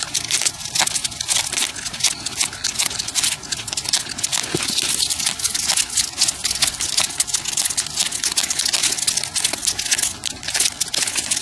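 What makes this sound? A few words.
paper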